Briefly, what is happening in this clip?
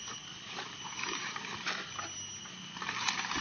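Rustling and cracking of oil palm fronds as a long-pole harvesting sickle hacks and pulls at the crown of a tall palm, with many sharp knocks and a few heavier thuds, about three, of cut material hitting the ground. A steady high drone runs underneath.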